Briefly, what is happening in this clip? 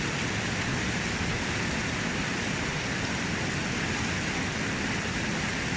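Fast, shallow river running over a rocky bed: a steady, unbroken rush of water.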